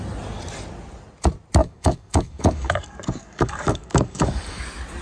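Wooden pestle pounding garlic and chopped greens in a wooden mortar: about a dozen sharp knocks, roughly three a second, starting about one and a half seconds in.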